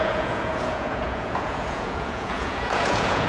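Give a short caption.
Ice hockey play in a rink: sharp knocks of sticks and puck against the boards, four of them.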